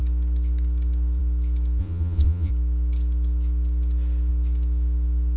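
Irregular clusters of short clicks from a computer mouse and keyboard, several small groups of taps spread through the few seconds, over a steady low electrical hum.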